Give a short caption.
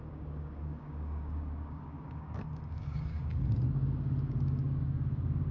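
Spinning reel being cranked while a hooked bass is fought, with scattered light clicks over a steady low rumble.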